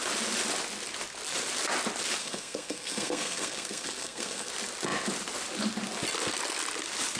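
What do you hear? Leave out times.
Clear plastic packaging bag crinkling and rustling as it is handled and pulled off an electric grill, with a few sharp knocks in between.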